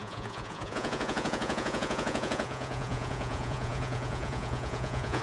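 Engine of a small wooden motor boat chugging with rapid, even exhaust pulses. A steady low hum joins about three seconds in.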